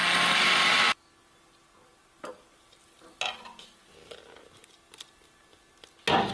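Countertop electric blender running, grinding a wet spice paste, then switching off abruptly about half a second in. After it come soft knocks and scrapes as the thick paste is tipped and scraped out of the jug, then a sudden loud clatter near the end.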